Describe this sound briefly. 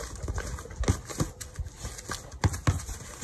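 Soccer ball being passed against a glulam wood block and taken back on the rebound in a two-touch drill: a series of sharp thuds of foot on ball and ball on wood, some in quick pairs.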